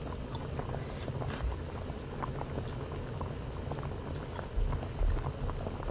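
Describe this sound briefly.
Hot-pot broth bubbling in a steel pot on a tabletop burner: a steady bubbling with scattered small pops and clicks.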